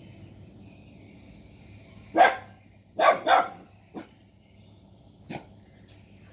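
Dogs barking in alarm at a stranger: three loud barks between about two and three and a half seconds in, the last two close together, then a few softer short barks. A steady high buzz of insects runs underneath.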